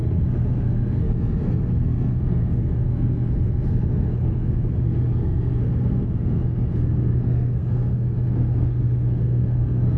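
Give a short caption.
Steady cabin noise inside a Boeing 787-10 climbing after takeoff: a low rumble of its Rolls-Royce Trent 1000 engines at climb thrust and the airflow over the fuselage, with a steady low hum underneath.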